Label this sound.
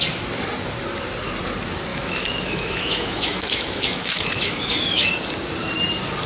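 water spray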